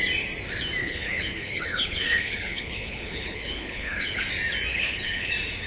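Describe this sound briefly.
Birdsong ambience.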